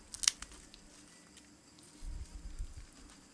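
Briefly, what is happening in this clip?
Crisp, flaky baked börek pastry crackling and tearing as it is pulled apart by hand, with a few sharp crackles.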